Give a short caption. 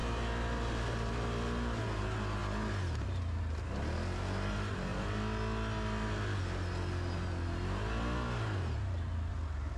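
Can-Am Outlander 1000 XMR ATV's V-twin engine running steadily at low revs.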